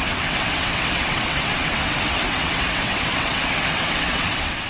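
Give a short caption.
Waterfall plunging into a pool.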